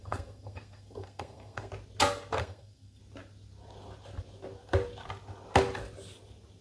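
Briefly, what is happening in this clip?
Knocks and clunks of a small sheet-iron cassette deck being lifted off a metal phone stand and set down, about half a dozen separate knocks.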